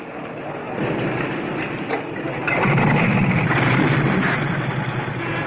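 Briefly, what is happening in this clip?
Motorcycle engines running steadily.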